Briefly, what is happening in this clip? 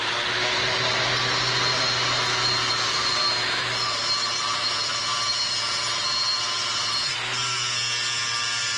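Angle grinder spinning up and cutting into a steel knife blank clamped in a vise, its motor pitch wavering as the disc bites the steel.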